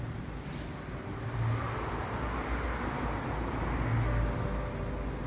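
Road traffic noise from moving vehicles, with a low engine hum that swells and fades about every two and a half seconds.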